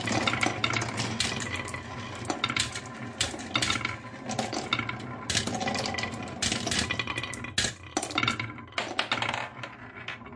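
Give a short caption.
Marbles rolling and clattering through a wooden marble run, a steady rolling rumble packed with clicks and knocks as they circle the carved wooden funnel, drop through it and run down the wooden tracks.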